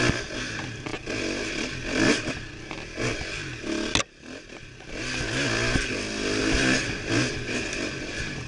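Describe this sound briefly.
KTM dirt bike engine running hard on a woods trail, revving up and backing off again and again with the throttle, with knocks and clatter from the bike over the rough ground.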